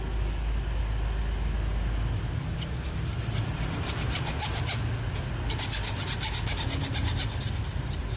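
Hacksaw cutting through a plastic PVC pipe: rapid rasping strokes begin about two and a half seconds in, pause briefly midway, then carry on.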